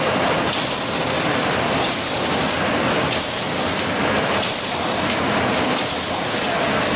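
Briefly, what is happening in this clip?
Octans 126WS paper sheeting machine running, a continuous rushing, hissing machine noise that surges in a regular rhythm of repeated pulses.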